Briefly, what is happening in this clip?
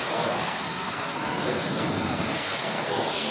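High-pressure washer jet spraying, a steady hiss that rises and falls slightly as the spray moves.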